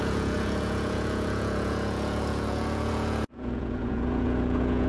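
Quad bike (ATV) engine running steadily as it drives across sand. The sound breaks off for an instant about three and a half seconds in, then the engine carries on.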